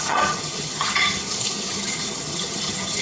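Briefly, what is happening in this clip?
Tap water running steadily into a kitchen sink while dishes are washed, with scattered clanks of a ceramic dish and stainless steel pots and a lid knocking in the sink.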